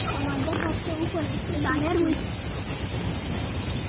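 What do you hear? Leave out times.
Steady high-pitched insect chirring with a fast, even pulse.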